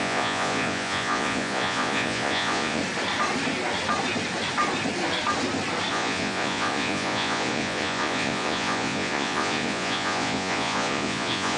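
A 720 hp triple-expansion steam engine of a steam suction dredger running steadily, with a regular light ticking over the constant noise of its turning cranks and rods.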